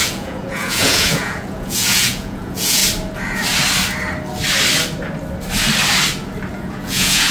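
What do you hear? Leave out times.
Short bristle hand broom sweeping water across wet concrete.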